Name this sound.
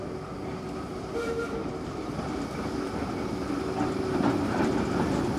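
diesel train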